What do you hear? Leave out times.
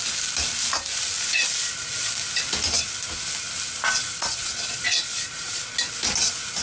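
Green beans sizzling in a hot wok as a metal turner stirs them, scraping and clinking against the pan many times.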